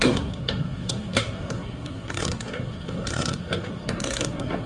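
Click-type torque wrench ratcheting on the front brake caliper mounting bolts of a Harley-Davidson touring bike as they are tightened to 33 foot-pounds: irregular metallic ratchet clicks, with short quick ratcheting runs about two and a half, three and a half and four seconds in.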